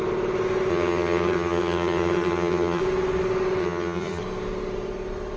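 Steady mechanical hum: one constant droning tone over a hiss, easing slightly about four seconds in.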